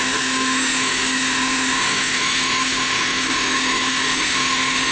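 Steady whir with hiss and a faint hum, unchanging, from a small motor; it cuts off suddenly at the end.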